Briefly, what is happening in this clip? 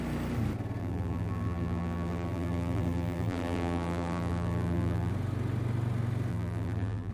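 Honda four-wheeler's single-cylinder engine running while the ATV is ridden, its note rising and falling with the throttle.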